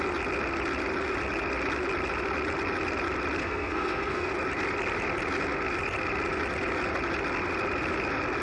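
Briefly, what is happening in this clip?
Steady rush of wind and road noise picked up by an action camera on a road bike riding at about 34 to 42 km/h on smooth track asphalt.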